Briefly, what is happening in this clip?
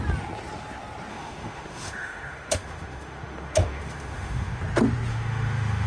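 A long heavy knife chopping through tuna into a wooden log block.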